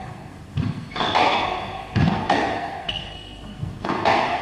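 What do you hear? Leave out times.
Squash rally in a reverberant court.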